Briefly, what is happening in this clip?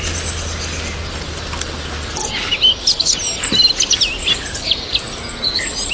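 Small birds chirping throughout.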